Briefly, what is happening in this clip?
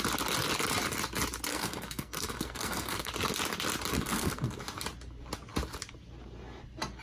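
Clear plastic bag crinkling and rustling as it is handled and opened.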